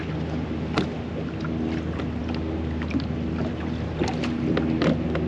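Bow-mounted electric trolling motor on a bass boat humming steadily, cutting out and coming back a few times, with a few faint clicks over it.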